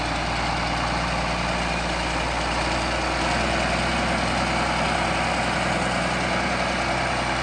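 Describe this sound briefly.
John Deere 4630 tractor's turbocharged six-cylinder diesel running steadily at low speed as the tractor drives around, growing louder as it comes close and easing off a little as it pulls away.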